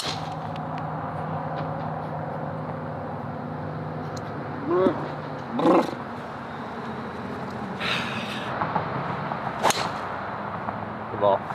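Two golf drivers striking the ball off the tee: a sharp crack just after the start and a second one about nine and a half seconds in. Short shouts come between them, over a steady low hum.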